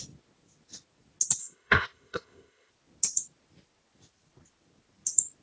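Clicking at a computer: scattered short clicks, mostly in quick pairs, with one sharper knock about one and a half seconds in, against near silence.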